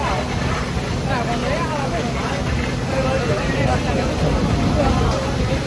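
Wooden roller coaster's lift-hill chain running steadily as a loaded train climbs, a continuous low rattle, with people talking over it.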